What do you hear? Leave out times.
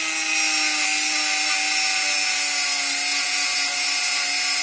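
Handheld rotary tool whining steadily as a small sanding drum cleans rust off a small steel saw part, its pitch dipping slightly now and then as the bit bears on the metal.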